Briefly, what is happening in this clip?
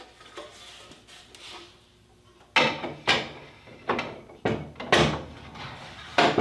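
A board clamped in a metal-bracket carriage being handled and set onto a metal slide rail.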